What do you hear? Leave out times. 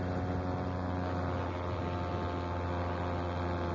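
Paramotor engine and propeller running steadily at cruise in flight, with a deep drone and a stack of higher tones.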